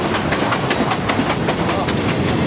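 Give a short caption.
The French 140 C 38, a 2-8-0 steam locomotive, approaches and passes at speed.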